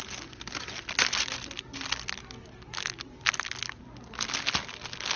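Clear plastic cellophane wrapping crinkling in irregular bursts as a wrapped item is handled.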